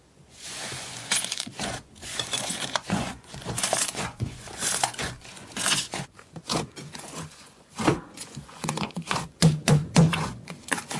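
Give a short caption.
Thick purple slime being kneaded, squeezed and stretched by hand in a glass bowl, giving dense, irregular crackling, popping and tearing sounds.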